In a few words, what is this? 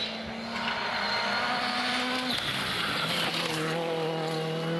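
rally car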